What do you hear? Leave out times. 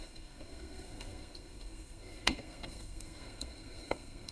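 A few scattered small clicks and taps from hands handling parts on an open turntable deck.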